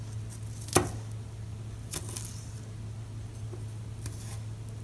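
Chef's knife mincing garlic on a plastic cutting board: a few scattered sharp taps of the blade on the board, the loudest about a second in and another around two seconds, over a faint steady low hum.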